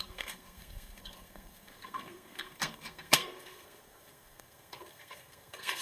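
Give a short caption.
Metallic clinks and knocks from a stainless-steel G Stove camp wood stove as its door and firebox are handled while the fire is being lit.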